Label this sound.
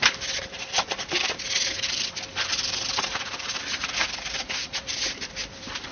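rag wiping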